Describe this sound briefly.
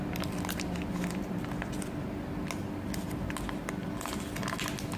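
Foil-lined wrapper of a mini KitKat crinkling as fingers handle it.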